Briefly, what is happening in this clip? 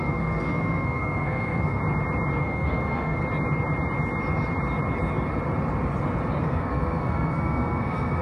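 Airbus A319's CFM56 turbofan engines and airflow heard inside the cabin during the climb.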